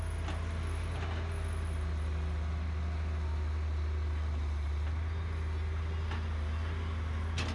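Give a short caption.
Tracked excavator's diesel engine running steadily while the arm swings and the bucket digs, with a few knocks.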